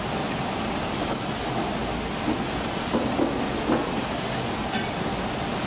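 Paper rope twisting machine running steadily, a continuous mechanical rushing hum, with a few light knocks about two and a half to three and a half seconds in.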